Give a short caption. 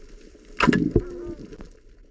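Muffled underwater sound of the sea as heard by a submerged camera.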